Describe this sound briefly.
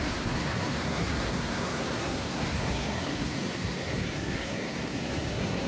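Large waterfall heard close up: a steady, even rush of falling water.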